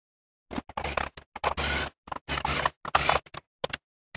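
Hands handling and taking apart the plastic casing of a Meade Autostar II telescope handbox with a small hand tool: a series of short scrapes and rubs of plastic on a cloth-covered table, with scattered clicks.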